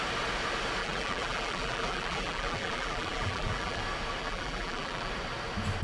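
Steady background hiss with no speech: room tone and recording noise, with a faint low thump about three and a half seconds in.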